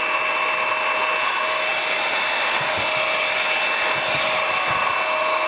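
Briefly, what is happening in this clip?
Wel-Bilt electric heat gun running steadily.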